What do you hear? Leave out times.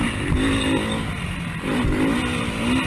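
KTM motocross bike's engine revving up and falling back over and over as it is ridden round a dirt track, heard from a camera mounted on the bike.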